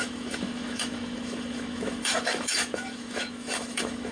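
Metal spoon stirring thick dough in a stainless-steel bowl, scraping and clinking against the sides, as rice flour is mixed into hot jaggery syrup for adhirasam. There are scattered clinks, with a quick run of them about two and a half seconds in, over a steady low hum.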